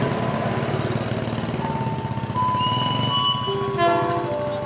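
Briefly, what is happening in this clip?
A KRL commuter electric multiple unit of the ex-JR 205 series finishes a short horn blast just as it reaches the crossing.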